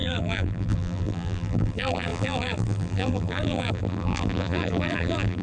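Players calling and shouting on a soccer pitch, with a few sharp knocks of a soccer ball being kicked, over a low wind rumble on the microphone.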